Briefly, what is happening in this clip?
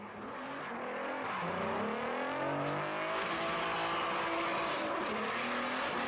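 Mercedes rally car's engine revving hard, its pitch climbing and falling again and again, while its tyres skid and squeal through donuts and drifts on asphalt.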